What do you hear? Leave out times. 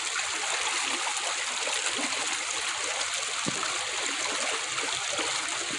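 Shallow rocky creek running over stones, a steady, bright rush of flowing water.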